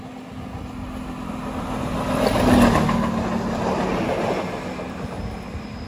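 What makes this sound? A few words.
diesel railcar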